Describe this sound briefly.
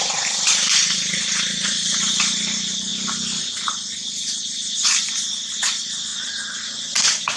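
Steady high buzz of insects in the forest.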